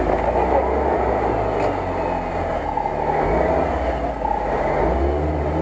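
Off-road 4x4 engines running in deep mud, their revs rising and falling every second or two.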